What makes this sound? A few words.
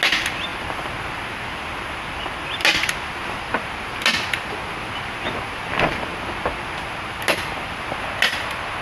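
wood chopping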